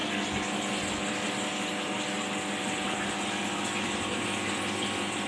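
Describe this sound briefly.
Aquarium filter pump running steadily: a constant electrical hum under an even splash and trickle of circulating water.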